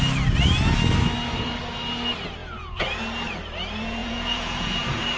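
Electric power tool motor whining, its pitch dipping briefly and recovering several times as it loads under cutting or drilling. The motor stops about halfway through, then starts again with a click.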